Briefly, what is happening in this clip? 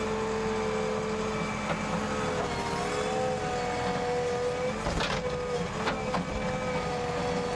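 JCB 3DX backhoe loader's diesel engine running under load, heard from the operator's seat, while the backhoe arm digs. Its note dips and recovers as the hydraulics are worked, with scattered knocks and scrapes throughout.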